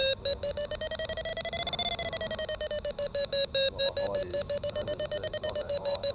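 DIY Arduino sailplane variometer beeping through a small amplified loudspeaker: a rapid string of pitched beeps whose rate and length shift while the pitch drifts gently up and down. In this rising-tone-only version the beeps signal that the glider is climbing in lift.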